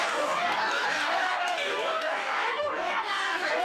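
Several people talking over each other at once, a steady crowd of overlapping voices.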